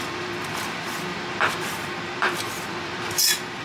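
Kitchen knife cutting fresh wakame on a cutting board: two sharp knocks of the blade on the board, under a second apart, then a short high scraping hiss near the end, over a faint steady hum.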